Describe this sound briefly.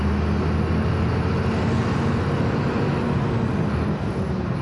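Inside the cab of a Mercedes-Benz Axor 1933 truck cruising on the highway: the diesel engine drones steadily under road and wind noise.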